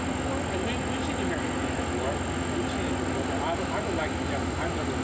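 Steady low drone of towboat diesel engines pushing barges, with faint conversation behind it.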